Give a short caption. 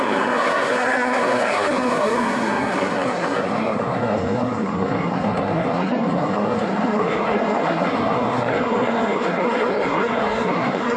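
A pack of WISSOTA Street Stock race cars running at speed on a dirt oval: a dense, continuous mix of several V8 engines at high revs.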